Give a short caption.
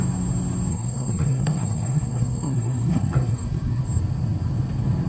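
Steady low rumble on board a cruise ship under way through rough, stormy seas.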